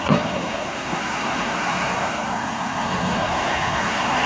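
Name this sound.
firework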